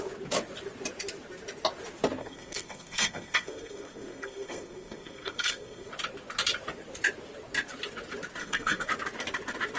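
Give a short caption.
Scattered sharp clicks and taps of a plastic surface-mounted electrical socket and its cable being handled and fitted by hand, at irregular intervals.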